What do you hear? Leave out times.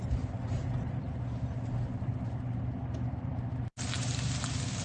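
Diced red bell peppers frying in oil in a pan, a soft sizzle with light scraping clicks from a silicone spatula stirring them.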